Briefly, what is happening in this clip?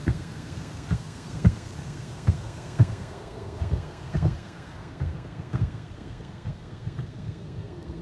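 Automatic car wash heard from inside the car.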